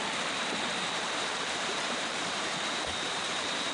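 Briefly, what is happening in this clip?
Steady rush of a waterfall and its stream. A thin, high, steady tone sits above it, and a few soft knocks come through.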